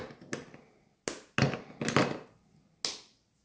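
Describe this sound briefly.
Kitchen handling sounds.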